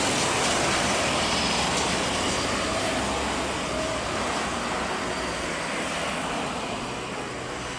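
Heavy diesel truck engine running as the truck passes close by, loudest at first and slowly fading as it moves off, over general road traffic.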